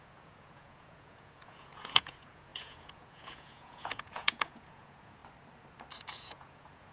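Pet rabbit crunching dry pellet treats: scattered clusters of short, crisp crunches, the loudest about two seconds in.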